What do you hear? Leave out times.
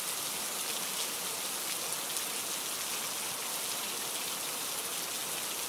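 Steady rain falling, an even hiss with scattered faint ticks of individual drops.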